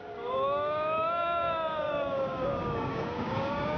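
Ride noise on the Expedition Everest roller coaster: a loud, siren-like wail that rises and falls in pitch, swelling about half a second in, sinking through the middle and rising again near the end.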